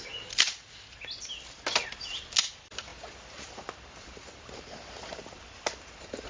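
Sharp hand slaps on skin, swatting mosquitoes. There are several single smacks, the loudest about one second and two and a half seconds in, with lighter ones between them and one more near the end.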